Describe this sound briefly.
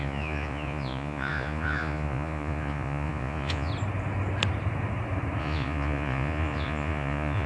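Birds calling with many short, downward-sliding chirps over the low, steady rumble of an approaching Norfolk Southern freight train's diesel locomotives.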